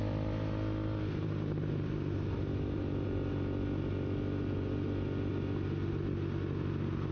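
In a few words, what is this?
motorcycle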